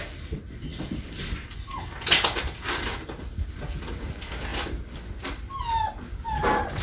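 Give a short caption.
Standard poodle puppies whimpering.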